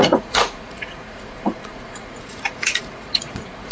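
A couple of sharp clicks just after the start, then a short cluster of lighter clicks and taps near the end, with quiet room tone between: small hard objects being handled.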